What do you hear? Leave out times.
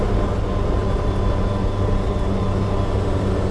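Side-by-side UTV engine running steadily under way, with tyre noise on a gravel road.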